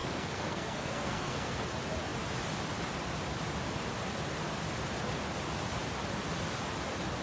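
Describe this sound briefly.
Steady rushing of whitewater at the Eisbach's standing river wave, the fast current pouring over the step and breaking into a continuous churn.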